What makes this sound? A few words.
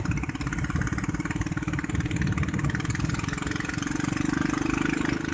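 boat engine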